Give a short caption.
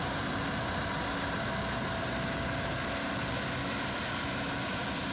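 Fortschritt E 516 B combine harvester working in standing grain: its diesel engine and threshing machinery run steadily under load.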